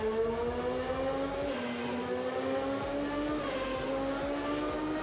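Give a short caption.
Honda CBR900RR Fireblade's inline-four engine accelerating hard under load on a rolling road.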